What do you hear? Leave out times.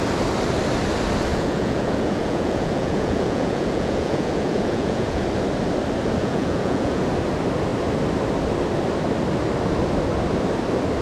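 Steady rushing of a rocky mountain stream.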